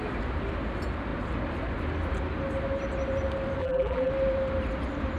Cetatuia Park, Cluj-Napoca, Rumänien - Cluj, hillside monument view
On a hill nearby a socialistic monument viewing the city. The noise scape of the downhill city and some visitors talking.
Soundmap Fortess Hill/ Cetatuia - topographic field recordings, sound art installations and social ambiences
17 November 2012, 16:40